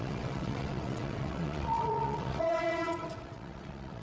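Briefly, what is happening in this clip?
Passenger train rumbling at the station platform.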